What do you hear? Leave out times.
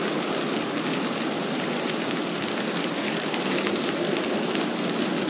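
Steady crackling hiss of a snowstorm.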